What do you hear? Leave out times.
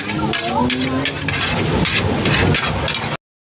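Metal spatulas scraping and clattering on a large flat griddle as noodles are stir-fried, over a steady sizzle of frying.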